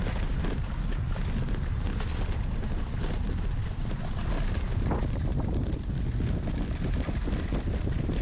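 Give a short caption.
Heavy wind noise buffeting the microphone of a camera on a moving cyclocross bike, with scattered clicks and rattles from the bike over rough ground.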